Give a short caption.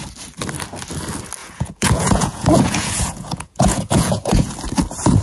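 Knife slicing through packing tape and cardboard, with the flaps of a cardboard box being pulled open: irregular scraping, knocks and rustling.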